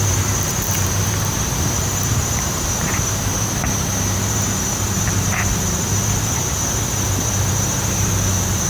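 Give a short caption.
Steady chorus of insects singing, an unbroken high trill, with a low hum beneath it and a couple of faint clicks.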